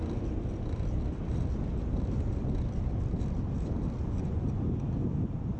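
Steady wind noise on the microphone of a camera riding on a moving bicycle, mixed with road and traffic noise, most of it low.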